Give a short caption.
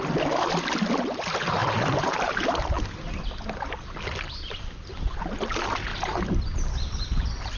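Kayak paddle strokes dipping and splashing in creek water, with a few sharp knocks against the kayak.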